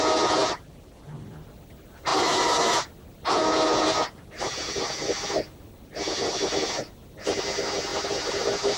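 Small electric motors and plastic gears of a motorized LEGO Technic excavator whining in six short runs of about a second each, with brief pauses between, as the boom and bucket are moved.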